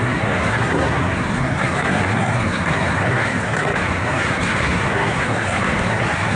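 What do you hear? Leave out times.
Seawater flooding through house compounds, rushing and pouring over a compound wall as a steady hiss of water.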